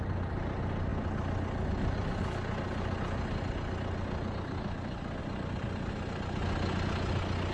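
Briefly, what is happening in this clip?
A John Deere tractor's engine idling steadily close by, a constant low hum.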